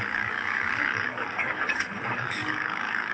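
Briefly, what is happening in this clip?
Motorcycle with sidecar running at speed along a dirt road: steady engine and road noise from a film soundtrack.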